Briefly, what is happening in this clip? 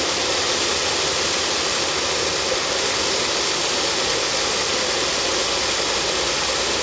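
Aqua Pilz floating pond aerator with its submersible pump spraying a dome of water that splashes back onto the pond surface.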